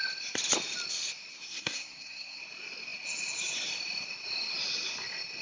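Crickets trilling steadily in a night-time insect chorus. A few faint clicks come in the first two seconds, and a short burst of rapid, very high pulses comes a little past halfway.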